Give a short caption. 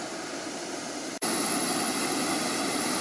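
Jet engines of a large radio-controlled Airbus A330 model running as it rolls along the runway, a steady rushing sound.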